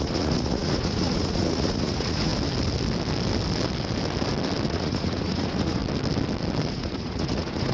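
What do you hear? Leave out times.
Quantum 912 flexwing microlight trike rolling out over a grass airstrip after landing: rushing wind on the microphone and rumble from the wheels and airframe.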